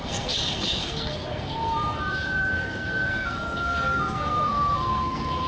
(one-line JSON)
{"title": "蕃薯村, Shueilin Township - Small village", "date": "2015-02-18 08:55:00", "description": "Small village, Pumping motor sound, broadcast message, the sound of birds\nZoom H2n MS +XY", "latitude": "23.54", "longitude": "120.22", "altitude": "6", "timezone": "Asia/Taipei"}